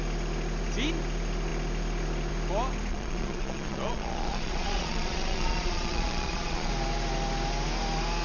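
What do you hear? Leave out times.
Truck-mounted felling crane at work: the carrier's engine running steadily to drive the crane, with a whine that wavers up and down in pitch as the crane is operated.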